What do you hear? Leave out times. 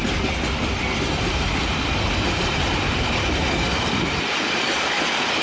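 Long train of empty coal hopper wagons rolling past on the rails: a steady rumble and clatter of wheels on track.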